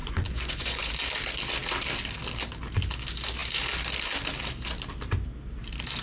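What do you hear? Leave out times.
Foil wrappers of Bowman Chrome hobby packs being torn open and crinkled by hand, in spells of crinkling with short pauses between.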